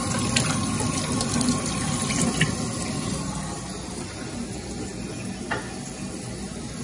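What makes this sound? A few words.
water tap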